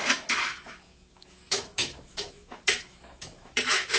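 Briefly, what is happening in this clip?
Plastic toy vacuum cleaner being pushed and dragged about, its head and hose knocking and clattering on the floor and furniture in irregular light knocks.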